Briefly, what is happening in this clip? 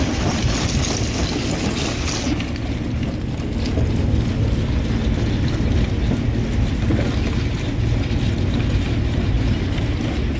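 Rock crusher running under load: a heavy, steady rumble with irregular clatter and cracking of stone being broken.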